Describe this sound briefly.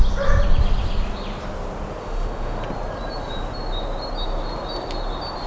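Honeybees buzzing in a steady hum around opened hives while frames covered in bees are lifted out, with bursts of low rumble. Short high chirps, like small birds, come in the first part.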